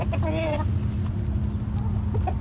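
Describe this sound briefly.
A flock of backyard chickens clucking.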